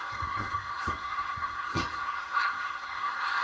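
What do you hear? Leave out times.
HO scale model train running on the layout.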